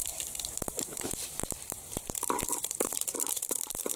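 Mustard seeds spluttering in hot oil in a pan for a tempering: sharp, irregular pops, several a second, over a light sizzle.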